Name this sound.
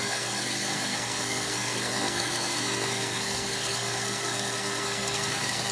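drill press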